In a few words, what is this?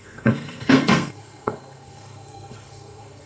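power tool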